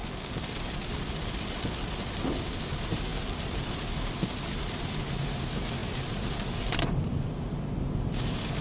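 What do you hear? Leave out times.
Steady cabin noise of a car driving at about 60 km/h on a wet road, picked up by a dashcam's built-in microphone: a constant hiss of tyres on wet tarmac over a low road and engine rumble.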